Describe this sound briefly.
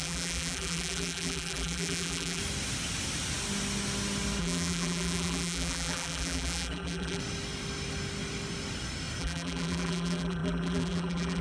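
Fryer MC-45 CNC vertical machining center running a cut with coolant: a steady hiss of spray and cutting noise.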